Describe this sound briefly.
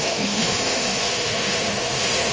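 A few clattering knocks on the kitchen counter.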